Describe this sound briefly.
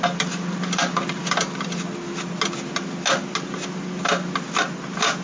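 Irregular light clicks and taps of a screwdriver, screws and the plastic casing of a lantern torch being handled as it is taken apart.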